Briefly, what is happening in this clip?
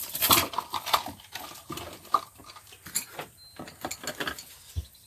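Rummaging under a desk: irregular rustling, scraping and light knocks of things being moved and handled.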